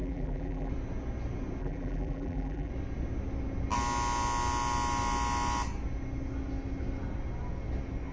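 Steady low hum of a standing 681 series electric train. About three and a half seconds in, the train's horn sounds one steady note for about two seconds, its signal before departing.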